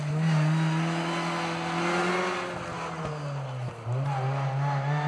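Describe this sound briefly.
Ford Fiesta rally car's engine driven hard on a tarmac stage: the revs climb in long rising sweeps, drop suddenly at each gear change, and fall and rise again under braking into corners, with some tyre noise.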